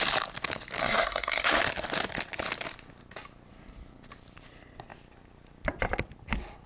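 A foil trading-card pack being torn open and crinkled by hand for about three seconds, then quieter handling of the cards with a few short, sharp sounds about five and a half seconds in.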